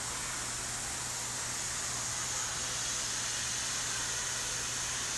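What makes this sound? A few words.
steady noise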